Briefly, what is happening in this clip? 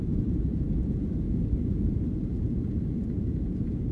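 Jet airliner heard from inside the cabin while it rolls along the ground: a loud, steady low rumble of engines and wheels.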